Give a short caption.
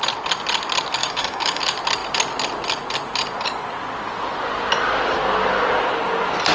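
Slide-hammer puller working the stock bar-end weight out of a KYMCO KRV180 scooter's handlebar.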